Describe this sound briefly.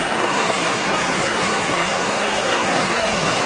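A vehicle engine running steadily and loudly, a constant even noise with faint steady tones and no change in speed or level.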